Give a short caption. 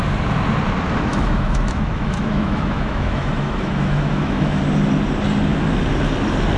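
Street traffic.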